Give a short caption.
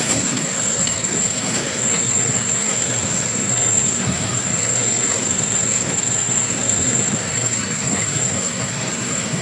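Insects chirring outdoors, one steady high-pitched tone over an even background hiss, with a few faint clicks.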